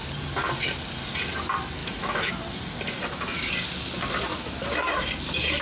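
Butter sizzling as it melts in a non-stick frying pan, stirred with a fork that scrapes across the pan in irregular strokes, the loudest about 0.5, 1.5, 4.5 and 5.5 seconds in.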